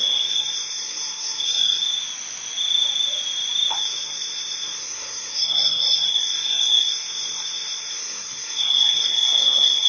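Insects chirping: a steady high-pitched trill that swells and fades every second or two, with faint short high pulses in groups of about three above it.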